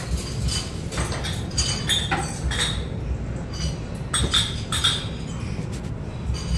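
Restaurant tableware clinking: cutlery and dishes knocking and chinking in scattered short strikes, over a steady low hum.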